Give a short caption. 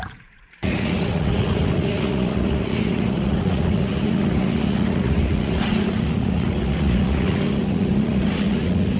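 Underwater clicks and bubbling as a spearfisher swims near the surface.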